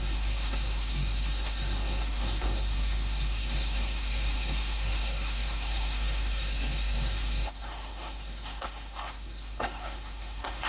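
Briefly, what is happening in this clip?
Machete chopping into a soft, fleshy plant stem.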